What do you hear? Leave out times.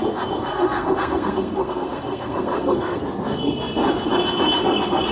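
Chalk scratching and rubbing on a blackboard in rapid back-and-forth strokes as an area is shaded in.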